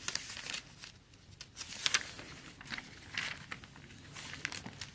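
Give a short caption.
Sheets of yellow lined legal-pad paper rustling and sliding as they are handled and smoothed on a tabletop, in short, irregular scrapes.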